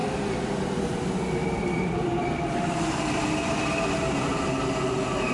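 Tobu 20400 series electric commuter train pulling into a station, with several high squealing tones over the rumble of its running gear, growing slightly louder as it draws near.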